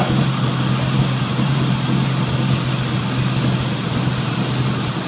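BMW E21's engine idling steadily at an even pitch, with two short sharp knocks, one just after the start and one near the end.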